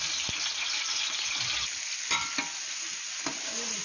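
Raw chicken pieces sizzling as they fry in hot ghee, stirred with a metal skimmer spoon. A few sharp metallic knocks from the spoon against the pot come through the sizzle.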